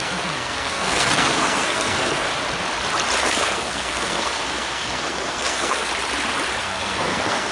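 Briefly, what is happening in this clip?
Small sea waves lapping and breaking in the shallows of a sandy shore.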